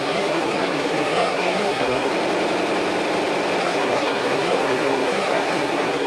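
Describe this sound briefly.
Large multi-cylinder diesel engine of a diesel-electric fireboat running steadily in its engine room, a constant, even drone that does not change pace.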